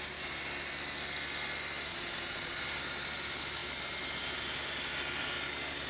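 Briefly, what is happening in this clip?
Table saw with an ordinary blade running.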